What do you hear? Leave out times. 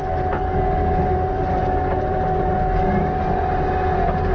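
Kubota SVL95-2s compact track loader's diesel engine running steadily under load with a steady whine over a heavy rumble, heard from inside the cab as the machine drives.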